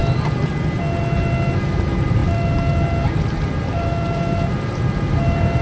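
Railway level-crossing warning siren sounding an alternating two-tone wail, each tone held about three-quarters of a second, over the low rumble of an approaching train.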